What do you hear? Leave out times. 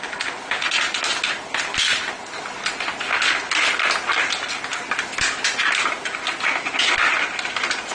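Kittens batting a ball around a plastic ball-track cat toy.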